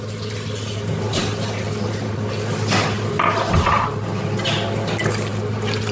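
Lemon, pepper and salt dressing poured from a small bowl onto wet chopped vegetables in a glass bowl, then a fork stirring the salad with a few sharp clinks against the glass, strongest about two and a half to three and a half seconds in. A steady low hum runs underneath.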